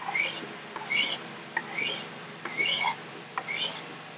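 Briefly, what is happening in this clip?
Buck TNT knife blade drawn in alternating light strokes down the corners of Spyderco Sharpmaker fine ceramic rods.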